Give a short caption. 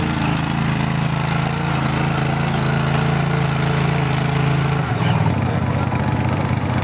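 Small garden tractor engine running hard and steady under load while pulling a weighted sled.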